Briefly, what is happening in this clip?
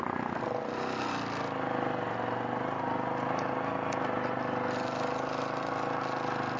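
ATV engine running under way on a muddy trail.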